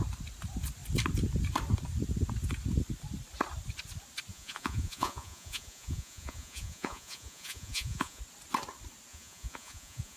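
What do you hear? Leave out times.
Tennis balls being struck with rackets and bouncing on the court in a rally: sharp pops.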